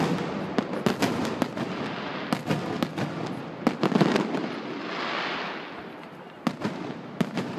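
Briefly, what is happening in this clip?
Aerial fireworks display.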